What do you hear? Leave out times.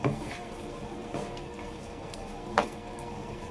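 Thick beef curry bubbling and sizzling in a pan while a spatula stirs it, with a few knocks of the spatula against the pan.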